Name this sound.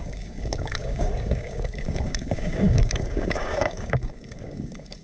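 water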